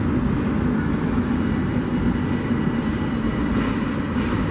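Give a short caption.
Union Pacific double-stack container freight train rolling slowly past at close range. A steady heavy rumble of wheels on rail runs under thin, steady, high-pitched wheel squeal, with scattered clanks and clicks from the cars.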